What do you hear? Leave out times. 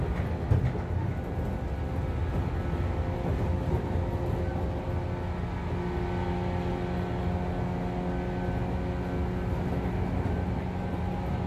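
Running sound of a JR Kyushu 415 series 500 subseries electric multiple unit heard from inside a motor car.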